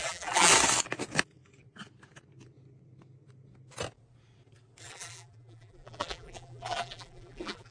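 Thin plastic cup crackling loudly as a snack insert is pressed into it. Later come a few small clicks and bursts of crunchy chewing.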